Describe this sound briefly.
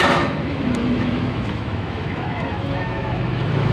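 Wire mesh grate clinking as it is set down onto the metal box of a charcoal grill.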